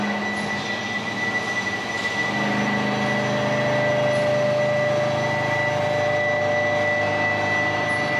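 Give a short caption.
Steady mixed drone of machine tools running in a machine-shop hall.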